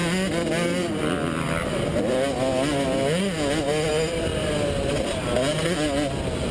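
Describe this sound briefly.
250 motocross bike's engine heard onboard at race pace, its pitch rising and falling repeatedly as the throttle is opened and closed and gears change.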